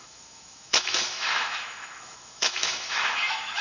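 .22 caliber PCP air rifle firing: two sharp shots about a second and a half apart, each followed by a short fading rush.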